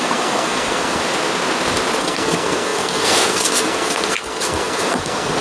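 Plastic drain hose of a semi-automatic washing machine being pushed onto its outlet, giving a few light plastic clicks and knocks, the sharpest in the second half. Under them runs a steady fan-like background hiss.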